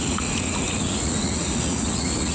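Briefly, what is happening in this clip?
Outdoor insect chorus: a steady high-pitched drone.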